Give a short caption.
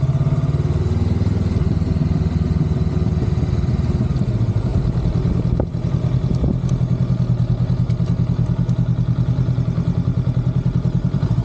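Honda Rebel 500's parallel-twin engine running at low revs as the motorcycle is ridden slowly, its pitch shifting up and down now and then with the throttle.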